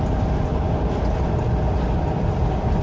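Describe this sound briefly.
Scania L94UB bus's rear-mounted 9-litre five-cylinder diesel engine running steadily, heard from the rear of the saloon.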